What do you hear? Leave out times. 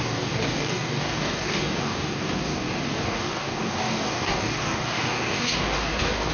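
Motor vehicle engines running in roadside traffic.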